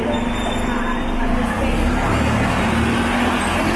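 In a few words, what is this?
bus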